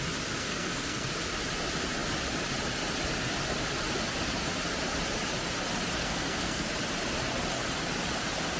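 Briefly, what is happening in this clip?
A waterfall rushing with a steady, loud hiss of falling water.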